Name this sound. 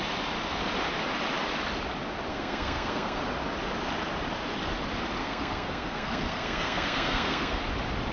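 sea waves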